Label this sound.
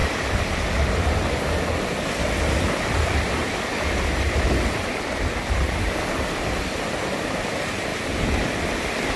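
ocean waves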